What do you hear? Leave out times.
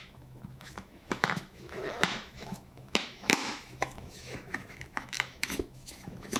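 An otoscope being sanitized by hand: irregular crinkly rustles of a disinfectant wipe and small plastic clicks.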